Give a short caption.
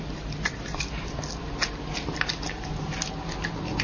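A domestic cat biting and chewing a sprinkle-covered food treat close to the microphone: many small, irregular crunches and wet clicks of its teeth and mouth, over a low steady hum.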